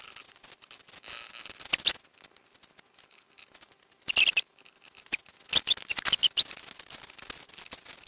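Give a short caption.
A cloth rubbing and squeaking in short, irregular strokes along the sealing edges of a Vespa smallframe engine-case half, wiping them clean with silicone remover before assembly.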